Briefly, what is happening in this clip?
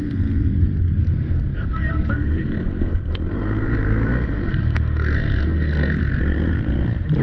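Motocross bike engine, heard close up from the rider's helmet, revving up and dropping back again and again as the rider accelerates, shifts and rolls off around the track.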